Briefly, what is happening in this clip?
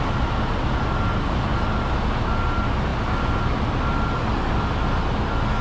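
Semi truck's diesel engine running at low speed while the 2021 Freightliner Cascadia backs a trailer into a parking spot.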